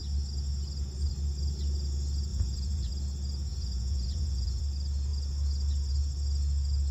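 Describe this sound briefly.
Field insect chorus: a steady high-pitched trilling of crickets, pulsing evenly, over a low steady rumble.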